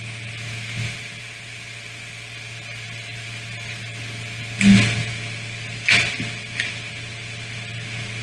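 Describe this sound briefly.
A person quietly eating with closed-mouth chewing over a low steady room hum.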